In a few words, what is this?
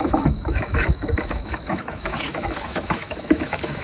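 goat hooves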